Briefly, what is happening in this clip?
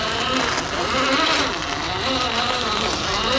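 Electric motor and gear drivetrain of an Axial SCX10 III RC rock crawler whining as it climbs over rocks.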